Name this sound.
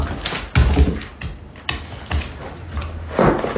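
dog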